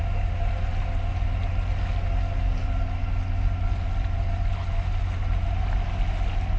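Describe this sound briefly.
Deep, steady drone of a large 13,800-TEU container ship passing close by under way.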